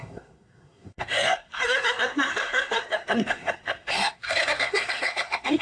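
A person laughing hard in long runs of quick, high-pitched bursts, starting about a second in and breaking off briefly twice.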